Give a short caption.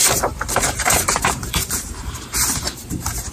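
Greeting card being opened and handled.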